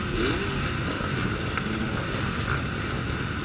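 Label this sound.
motorcycle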